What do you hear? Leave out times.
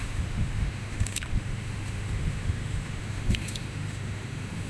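Wind buffeting the microphone in a steady low rumble. Several short splashes and clicks of shallow water come through as the fish in the puddle are handled.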